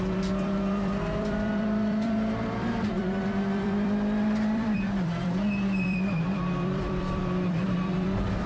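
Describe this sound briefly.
Hyundai i30 N TCR race car's turbocharged four-cylinder engine at racing speed, heard from inside the stripped cockpit: the revs climb steadily and drop back at each gear change, several times, over a loud, steady drone.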